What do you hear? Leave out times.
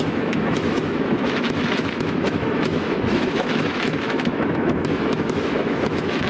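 Fireworks display: a continuous, dense barrage of bangs and crackling from aerial shells and crackling stars, with a few faint short whistles.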